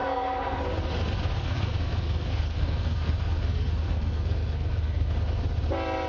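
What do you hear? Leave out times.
Air horn of an approaching CN freight train's lead diesel locomotive sounding for a grade crossing.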